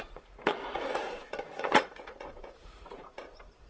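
Camp cookware and utensils being handled: a series of sharp clinks and knocks with a short scraping stretch, and one loud knock about two seconds in.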